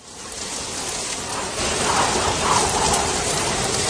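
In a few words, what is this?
rain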